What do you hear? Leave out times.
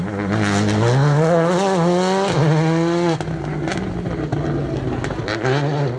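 A rally car driven hard through a corner and away: engine revs climbing and dropping in steps as it shifts gears, with a few sharp pops.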